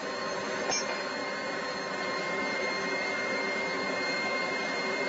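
A single light metallic clink of steel on the anvil about a second in, with a brief high ring. Under it, a steady hiss with a faint high hum throughout.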